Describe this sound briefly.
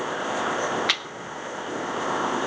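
Wooden rolling pin rolling puri dough on a marble rolling board.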